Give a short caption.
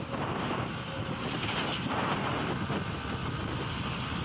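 Wind buffeting the microphone over the engine and road noise of a Yamaha Aerox scooter, bored out to 190 cc, being ridden along a road.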